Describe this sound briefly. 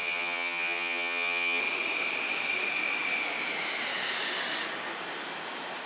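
An LIRR M-9 electric multiple-unit train with AC propulsion pulls in and brakes to a stop. Motor tones fall in pitch as it slows, over a steady high whine that grows louder.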